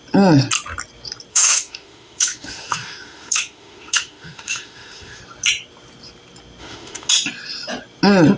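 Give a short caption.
Close-up eating sounds of fried fish being eaten by hand: wet chewing and many short lip smacks and clicks.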